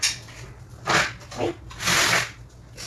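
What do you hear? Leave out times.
Knocks and clatters of objects being handled on a kitchen worktop.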